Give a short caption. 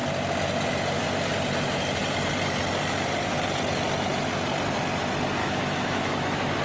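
Engines of several vintage farm tractors running at low speed as they pass one after another. The sound is steady and loud throughout.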